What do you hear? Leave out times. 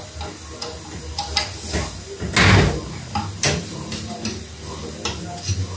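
Small scattered clicks and ticks of hands working speaker wire onto the terminals of a subwoofer driver.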